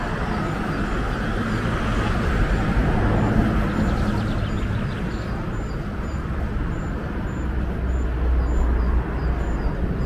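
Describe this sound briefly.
Village street ambience.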